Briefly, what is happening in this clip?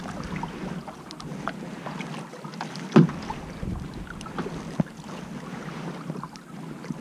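Kayak paddling on calm water: a double-bladed paddle dipping in and pulling through.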